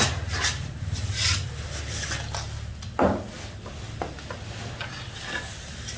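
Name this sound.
hand planer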